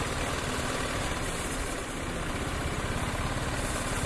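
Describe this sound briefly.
Motorcycle engine running at low speed with a steady low hum while the bike rolls slowly along.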